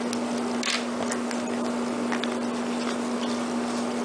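Piezo igniter of a homemade mini cannon (taken from a Scripto barbecue lighter) clicking several times, mostly in the first couple of seconds, without the cannon going off. This is the unreliable ignition of this cannon. A steady low hum runs underneath.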